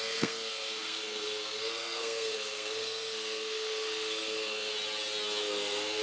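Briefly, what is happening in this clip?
Electric motor and propeller of a micro UMX Extra 300 RC plane running steadily as it hovers nose-up, a buzzing hum whose pitch wavers slightly.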